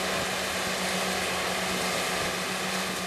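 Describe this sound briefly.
Steady drone of farm diesel engines, a straddle grape harvester working the vine rows and a narrow vineyard tractor with trailer close by.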